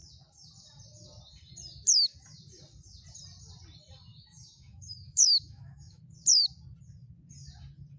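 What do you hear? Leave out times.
Female white-eye (pleci) calling.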